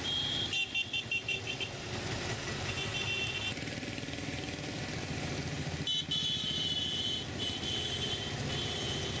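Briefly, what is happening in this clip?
Auto-rickshaw engine running while riding through street traffic, with motorcycles passing.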